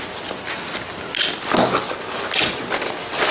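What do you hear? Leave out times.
Cordura nylon plate-carrier vest being handled and opened: fabric rustling and rubbing.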